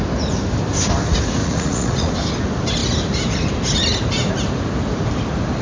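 Birds chirping: a run of short, high calls through the middle, over a steady low rumble.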